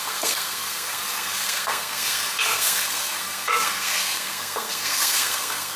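Diced pork sizzling as it browns in oil in a stainless-steel pan, stirred with a wooden spoon that scrapes and knocks against the pan about once a second.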